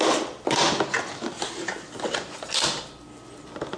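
Cardboard box being handled and opened by hand: a few sharp knocks and clicks of the cardboard, with scraping between them.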